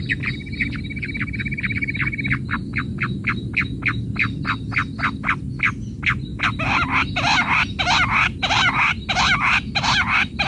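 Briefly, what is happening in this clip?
Jungle bush quail calling.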